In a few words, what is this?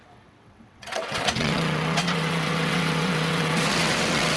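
pressure washer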